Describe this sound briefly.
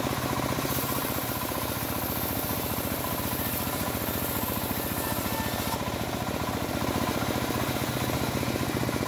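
Homemade band sawmill running and sawing teak logs: a steady machine drone with the blade rasping through the wood.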